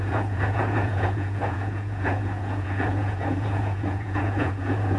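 Asko front-loading washing machine on its wash cycle, the drum tumbling the laundry: a steady low hum under irregular swishes and soft thuds from the turning load.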